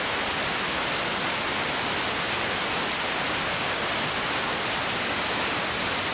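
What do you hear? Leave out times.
Steady, even hiss of static, unchanging throughout, with no other sound heard.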